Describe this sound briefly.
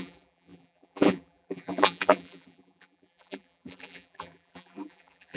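Handling noise of a hard plastic pistol case and gear on a wooden bench.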